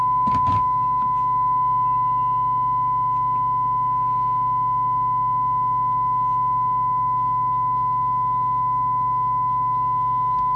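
Steady 1 kHz test tone from a Fidelity CB3000FM CB base station's speaker as its receiver picks up a tone-modulated test signal at S9, over a low hum. A brief click about half a second in.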